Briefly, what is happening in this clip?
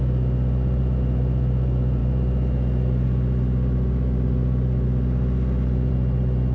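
2007 Ingersoll Rand G25 21 kW diesel generator running steadily at constant speed, its engine note unchanging.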